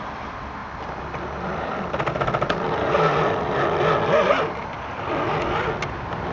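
Drive motor and gears of a scale RC Land Rover crawler running as it creeps over a muddy bank, swelling and easing with the throttle, with a short run of rapid clicks about one and a half seconds in.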